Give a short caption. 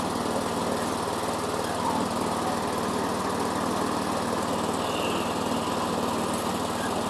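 2013 Craftsman self-propelled push mower's small single-cylinder engine running steadily at a slightly low idle, having just started after a long time sitting.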